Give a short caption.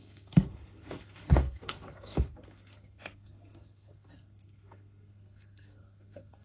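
Handling sounds of a salt lamp being fitted with its bulb holder and cord.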